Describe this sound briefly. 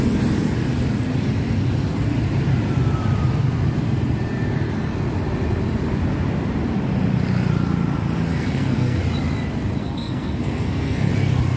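Road traffic: motor vehicles running and passing by, a steady rumble with engine notes slowly rising and falling.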